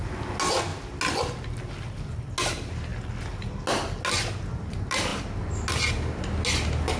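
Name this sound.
wok spatula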